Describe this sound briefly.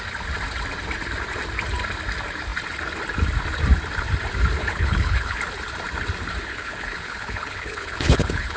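Steady trickle of running water in a garden pond.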